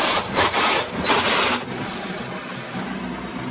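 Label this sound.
impact driver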